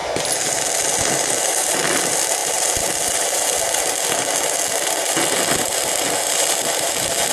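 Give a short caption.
Stick (manual metal arc) welding on steel: the electrode's arc crackling and hissing steadily, broken briefly a few times as the run stops and the arc is struck again.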